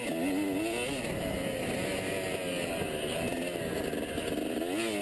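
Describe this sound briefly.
250 cc Honda motocross bike engine being ridden hard, revving up and falling back again and again as the rider works the throttle and gears.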